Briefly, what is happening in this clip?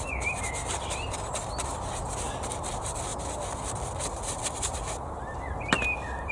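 A paintbrush scrubbing wood stain onto wooden fence pickets: a steady brushing scratch.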